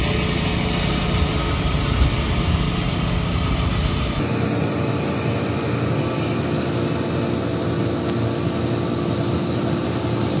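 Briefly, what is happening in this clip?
5000-pound electric winch on a hand-truck dolly running steadily as it winches in a strap, pulling and rolling up a deflated inflatable.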